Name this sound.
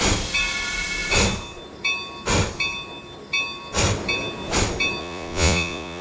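steam locomotive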